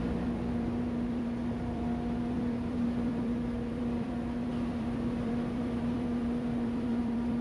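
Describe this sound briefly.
Ship's engine room machinery running: a steady mechanical drone with a strong, constant low hum.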